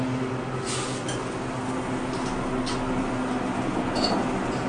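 Thyssenkrupp elevator cab humming steadily while its sliding doors close, with a few light clicks and knocks from the door mechanism.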